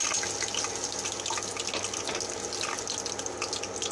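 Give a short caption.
Hot oil sizzling and crackling around a breadcrumb-coated cheese stick as it deep-fries: a dense hiss full of fine pops.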